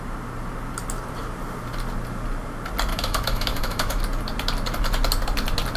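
Typing on a computer keyboard: a few scattered keystrokes, then a quick run of rapid keystrokes through the second half.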